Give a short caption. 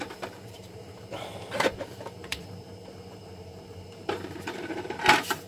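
Hollow 3D-printed PLA plastic egg shells knocking and clacking as they are handled and shut over the plastic truck inside.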